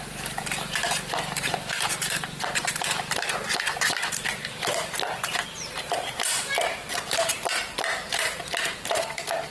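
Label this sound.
knocking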